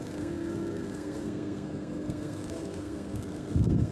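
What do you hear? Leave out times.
A steady low mechanical hum, like an engine or motor running, holding several even tones throughout.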